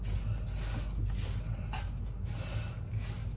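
Wooden spoon stirring a dry, crumbly mixture of roasted semolina and ground dry fruit in a large aluminium pot: soft gritty scraping swishes, about one a second, over a steady low hum.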